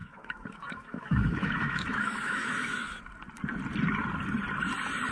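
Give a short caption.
Scuba regulator breathing underwater.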